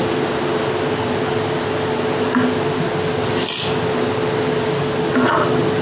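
Light knocks and a clink of steel tumblers being handled on a stone countertop, with a brief hiss near the middle, over a steady faint hum.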